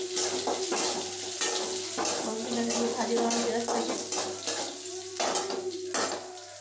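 Metal spatula scraping and knocking against a steel kadai as garlic cloves are stirred and fried in sizzling oil, with repeated strokes a little under two a second, the loudest near the end.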